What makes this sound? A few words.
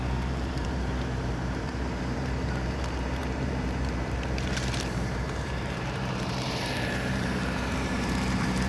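engine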